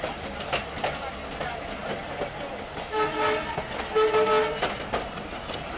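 A moving passenger train heard from aboard, its wheels clacking over rail joints, with a train horn sounding two short blasts about a second apart near the middle.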